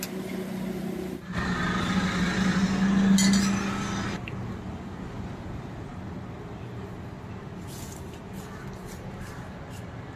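Road traffic noise from outside, swelling loudly as a vehicle passes about one and a half to four seconds in, then settling back to a steady drone. Underneath, mathri deep-frying in oil in a steel kadhai bubble faintly.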